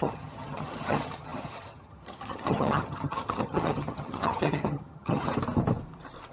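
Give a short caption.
Rummaging through a dumpster's contents: irregular rustling and scraping, with several sharp knocks as things are shifted and handled.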